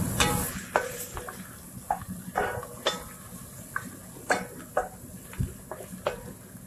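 A wooden spoon stirring diced onions and carrots in an enameled cast-iron Dutch oven, knocking and scraping against the pot about a dozen times at an uneven pace, over the steady sizzle of the vegetables frying.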